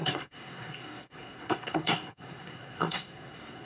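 Metal spoon clicking against a ceramic bowl while scooping minced pork filling: a few faint, short clicks, three in quick succession about one and a half seconds in.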